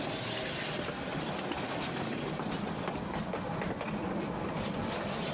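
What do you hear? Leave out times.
Railroad cars rolling directly overhead, their steel wheels on the rails making a steady rumble and rattle with many irregular clicks and knocks.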